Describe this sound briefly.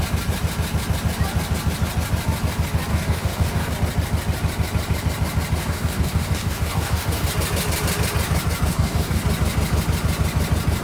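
A small tour boat's engine running steadily while under way.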